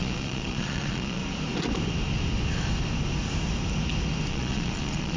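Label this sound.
background noise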